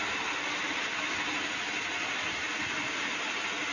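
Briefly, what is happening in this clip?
Band sawmill running with its blade sawing through a log, a loud, steady noise of blade through wood over the machine's running.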